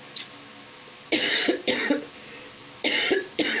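A woman coughing: four loud, harsh coughs in two pairs, the first pair a little past a second in and the second pair near the end.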